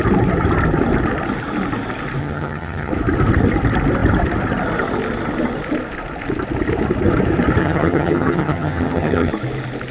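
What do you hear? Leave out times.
Scuba breathing heard underwater through a scuba regulator.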